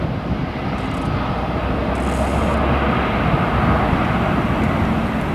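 Boeing 757 airliner's twin jet engines at approach power on short final, a loud, steady jet roar.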